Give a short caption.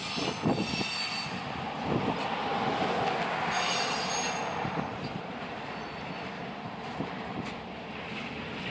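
Freight cars of a manifest train rolling past.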